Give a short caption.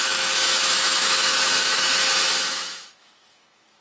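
Belt grinder running steadily, with a small metal knife-handle part held against its abrasive belt for grinding.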